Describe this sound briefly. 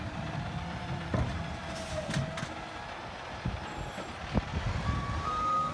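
Autocar ACX garbage truck with a New Way Roto PAC side-loader body: the engine runs and the arm hydraulics whine as a cart is emptied.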